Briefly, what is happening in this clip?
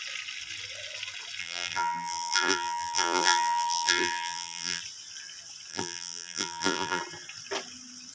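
Sliced onions frying in oil in an aluminium pot, a steady hiss of sizzling, with clinks and scrapes of a metal slotted ladle against the pot.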